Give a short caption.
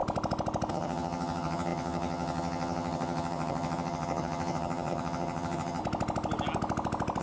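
Yamaha Y16's single-cylinder four-stroke engine running steadily with no exhaust fitted, a rapid, even train of open-header firing pulses, driving the newly aligned chain and rear sprocket.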